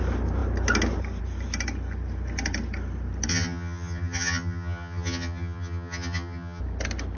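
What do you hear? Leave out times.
A ratchet load binder being cranked to tighten a tie-down chain.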